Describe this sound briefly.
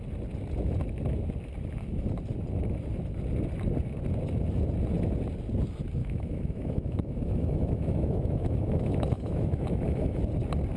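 Trek Rumblefish Elite full-suspension mountain bike descending a dirt singletrack at speed, picked up by a camera mounted on the bike: a steady low rumble of tyres on the trail and wind on the microphone, with scattered clicks and knocks over bumps.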